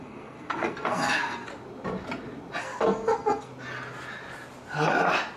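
A heavy Smittybilt winch knocking and scraping against the truck's steel front frame and winch carrier as it is test-fitted and lowered, with a few short sharp knocks around the middle and a louder rustling clatter about five seconds in, along with the man's effortful breathing.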